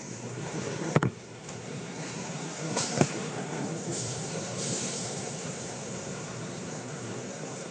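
Automatic car wash heard from inside the car: a steady machinery hum with hissing water spray and cloth wash strips sweeping over the car. Two sharp knocks, about a second and two and a half seconds in.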